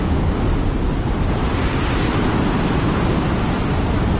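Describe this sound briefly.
Loud, continuous ocean surf breaking and washing, with wind rumbling on the microphone.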